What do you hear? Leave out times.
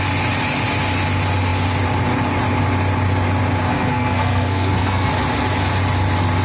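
MKM UNICOMPACT 50/12 CNC woodworking machining centre running: a loud, steady machine drone with a strong low hum.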